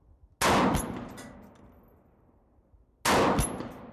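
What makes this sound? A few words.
rifle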